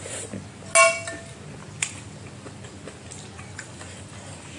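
A metal spoon clinks once sharply against a glass bowl with a short ringing note, followed about a second later by a fainter tick, over soft chewing of noodles.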